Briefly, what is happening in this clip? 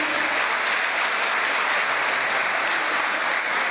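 A large crowd of students applauding: dense, even clapping.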